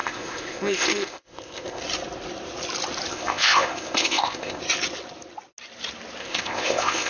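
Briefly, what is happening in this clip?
Shallow stream running while a shovel digs stones and gravel from the streambed and tips them into a plastic tub, with scrapes and clatters.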